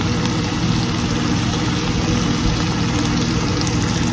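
Sliced sausage frying in a skillet: a faint, steady sizzle with light crackling.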